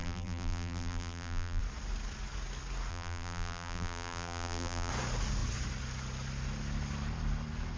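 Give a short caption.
Suzuki off-road vehicle's engine running steadily on a muddy forest track, with tyre and wind noise on the outside-mounted camera.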